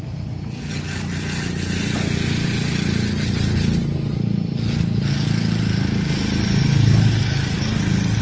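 Heavy truck's diesel engine running, getting louder toward about six and a half seconds in, with a steady hiss over it that breaks off briefly twice.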